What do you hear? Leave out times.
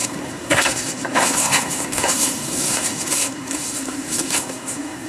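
Paper rustling and the light clicks and taps of plastic ink pads and craft tools being handled on a cutting mat, over a steady low hum.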